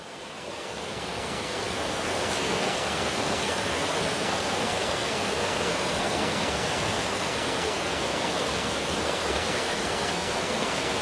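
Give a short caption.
Rocky river rushing over stones and small waterfalls.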